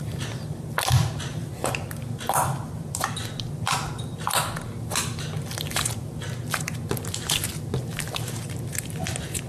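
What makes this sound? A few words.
slime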